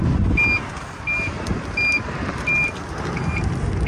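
Reverse warning beeper of a Toyota COMS electric microcar, a short high beep repeating about every 0.7 seconds as the car backs up. A low rumble of the car rolling lies under it, loudest in the first half second.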